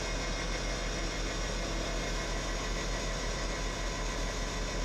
Soundscapes > Urban
hoisting and turning postboat foula harbour
postboat from the island of Foula is hoisted on land
harbour, hoisting, mechanical